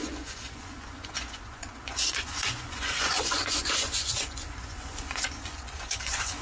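Sheets of printed paper being handled and turned over: faint rustling with a few sharp papery snaps, the sharpest a little under three seconds in.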